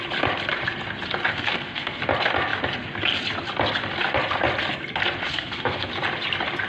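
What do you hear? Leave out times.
A spoon stirring a thin liquid of milk, water, oil, sugar and yeast in a plastic bowl: a continuous swishing of the liquid with many quick scrapes and ticks of the spoon against the bowl.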